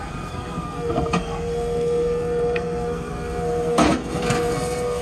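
JCB 3DX Plus backhoe loader's diesel engine and hydraulics running under load with a steady whine, working harder from about a second in as the boom lifts a full bucket of dung over a tractor trolley. A single sharp knock about four seconds in.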